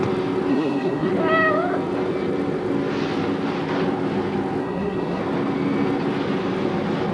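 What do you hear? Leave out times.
Kittens meowing.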